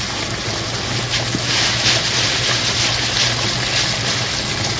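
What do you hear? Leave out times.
Whiting fillets deep-frying in a pot of hot oil: a steady sizzle and bubbling that grows gradually louder as it goes on.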